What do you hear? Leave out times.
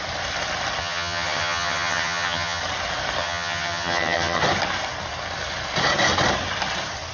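A stir-fry of vegetables and grouse sizzling steadily in a hot pan on high heat while it is tossed with a wooden spatula.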